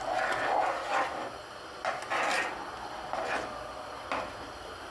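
A ladle stirring and scraping around a nonstick pan of simmering broth, with three sharp taps of the ladle against the pan, as lumps of palm sugar are worked into the liquid to dissolve.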